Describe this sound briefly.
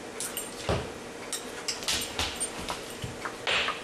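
A dog and a cat play-wrestling on a hardwood floor: claws scrabbling, bodies bumping and small metallic clinks, with no barks or growls.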